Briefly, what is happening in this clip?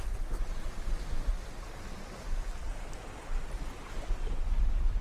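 Gale-force wind buffeting the microphone in a loud, gusting rumble, over a steady hiss of wind and surf.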